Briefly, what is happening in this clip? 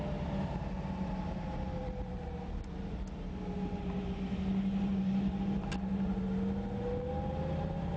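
1970 Camaro Z28's 350 V8 running steadily under way, heard from inside the car, its pitch rising and falling gently with road speed.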